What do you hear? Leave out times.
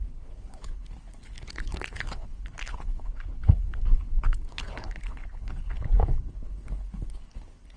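A small dog chewing and crunching bites of sweet potato, black beans and cheese, close-miked: irregular bites and wet chews.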